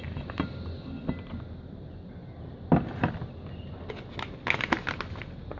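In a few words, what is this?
foil pouch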